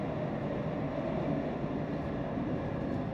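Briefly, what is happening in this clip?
Running noise inside a Tobu subway-through train, set 9152, with GTO-VVVF traction equipment: steady wheel-on-rail and tunnel rumble.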